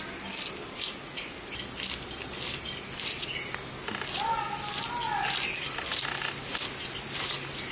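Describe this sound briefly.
Steady high-pitched shrilling of insects, with a string of short scraping clicks as a mrigal fish is scaled against the blade of a boti, a fixed fish-cutting blade.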